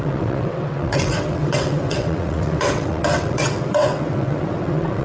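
Metal spoon stirring chopped onion and garlic in oil, scraping and knocking against a nonstick pot. There are about half a dozen short strokes over some three seconds, and the last is the loudest.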